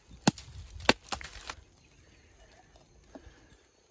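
Machete chopping into the husk of a green drinking coconut: four sharp strikes in quick succession in the first two seconds, then one faint knock a little later.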